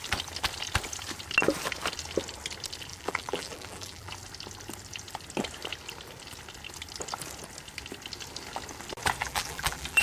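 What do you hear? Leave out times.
Stone pestle pounding garlic and chili in a stone mortar.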